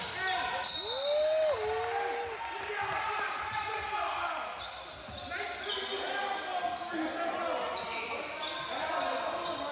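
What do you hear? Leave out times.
Basketball bouncing on a hardwood gym floor, mixed with indistinct shouts and chatter from players and spectators, echoing in a large gym.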